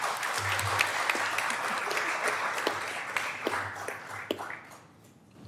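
Audience applauding, dying away about four and a half seconds in.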